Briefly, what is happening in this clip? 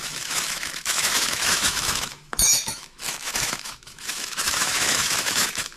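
Plastic packaging crinkling and rustling as it is handled.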